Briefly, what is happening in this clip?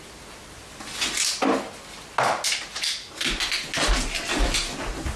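Small toiletries and odds and ends being rummaged through in a wooden vanity drawer and set down on the countertop: a run of short clatters, knocks and rattles.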